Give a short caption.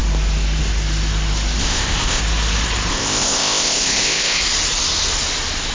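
Street traffic on wet pavement: cars pass one after another, their tyres making four swells of hiss.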